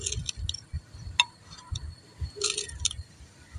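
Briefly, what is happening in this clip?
Small knife slicing through a bunch of green onions held over a clay bowl.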